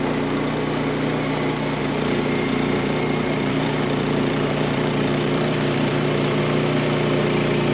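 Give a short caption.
Portable bandsaw mill's gas engine running steadily as the band blade cuts through a balsam fir log.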